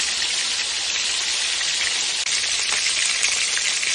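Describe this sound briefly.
Fish steaks frying in hot oil in a pan: a steady sizzling hiss with fine spitting crackles, and a few soft knocks through it.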